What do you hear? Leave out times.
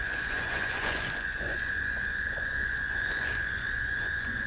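Night chorus of calling animals: a continuous high-pitched trill held at one pitch, with faint short chirps repeating above it.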